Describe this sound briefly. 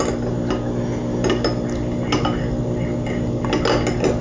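Metal teaspoon stirring tea in a ceramic teacup, clinking against the cup at irregular moments, over a steady low hum.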